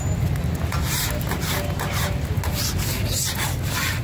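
A metal spatula scraping across a large flat griddle (tawa): a run of quick scrapes starting about half a second in, over a steady low rumble.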